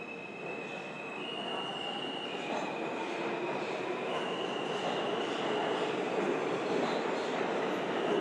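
R160A subway train pulling out of the station and accelerating: a high propulsion whine that steps up and down in pitch rides over the rumble of wheels on track, which grows steadily louder as the cars pass.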